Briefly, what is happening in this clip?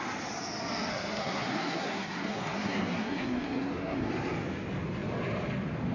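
Dassault Rafale fighter jet passing low overhead on its landing approach, its twin turbofan engines giving a loud, steady jet roar. A swirling, sweeping hiss shifts in pitch as it goes over.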